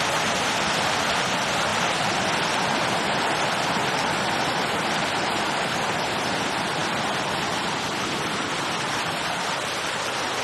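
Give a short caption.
Hailstorm: hailstones pelting down on paved ground and trees, a dense, steady rushing hiss with no let-up.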